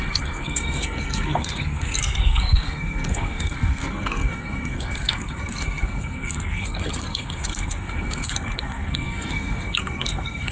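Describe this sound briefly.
Baby macaque chewing and smacking on a soft roasted sweet potato.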